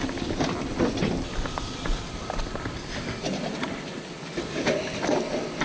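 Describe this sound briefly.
Metal fire pit with a wire-mesh spark screen rattling and clanking as it is picked up and carried, giving a scattering of sharp metal knocks.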